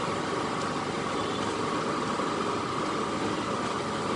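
Steady mechanical hum of a running motor with a constant mid-pitched tone, unchanging throughout.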